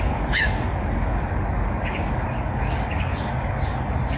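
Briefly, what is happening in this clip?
Wild birds chirping in many short, high calls, sometimes in quick runs, over a steady low background rumble.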